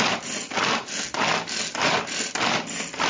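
Hand-pulled cord food chopper whirring in a quick, even rhythm of nearly three pulls a second, its blades chopping onion inside the plastic bowl.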